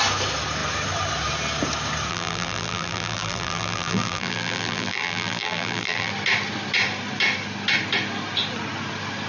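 A run of about nine sharp hammer strikes, roughly two a second, over the steady hum of a running workshop machine. A single heavier knock comes just before halfway.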